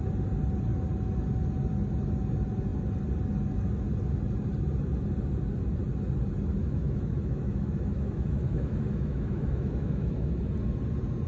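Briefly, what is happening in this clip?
Steady cabin noise of a jet airliner in flight: the engines and rushing air as heard from a window seat.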